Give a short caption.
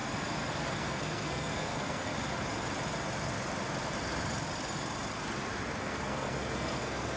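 Loud, unbroken construction-site machinery noise, steady throughout with many held tones over a dense roar. It is loud enough to drown out passing cars and trucks.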